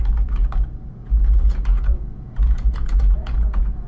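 Typing on a computer keyboard: quick, irregular runs of keystrokes with a brief pause between runs, and a dull low rumble under the keys.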